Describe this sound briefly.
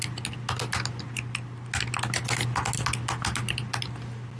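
Typing on a computer keyboard: quick irregular runs of key clicks with short pauses, over a faint steady low hum.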